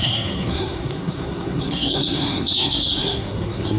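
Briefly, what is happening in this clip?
Mixed evening birdsong: several birds singing and calling in short, scattered phrases.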